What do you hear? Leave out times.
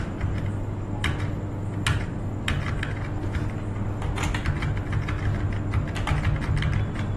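Computer keyboard keys being pressed now and then, faint irregular clicks such as Caps Lock and arrow-key taps, over a steady low hum.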